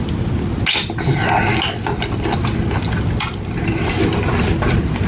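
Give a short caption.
Close-up eating sounds of a KFC fried-chicken-and-gravy meal: chewing and mouth noises, with three sharp clicks of a utensil against a dish.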